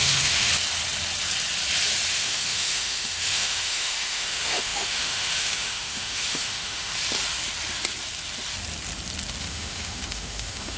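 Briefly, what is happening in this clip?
Onion and spice paste sizzling in hot oil in an aluminium kadai, stirred with a metal spatula that scrapes and clicks against the pan now and then.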